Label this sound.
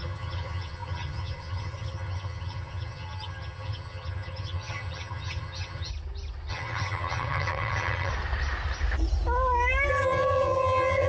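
animal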